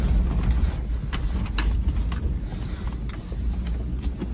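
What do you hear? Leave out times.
Inside the cab of a Toyota Land Cruiser 100 Series driving over a rough dirt and snow trail: a steady low engine and road drone, with several short knocks and rattles from bumps.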